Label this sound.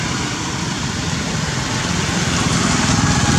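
engine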